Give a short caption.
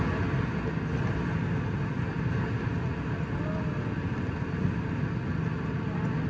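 Steady jet-engine and airflow rumble inside an airliner cabin as the plane moves along the ground on its engines, with an occasional faint tick.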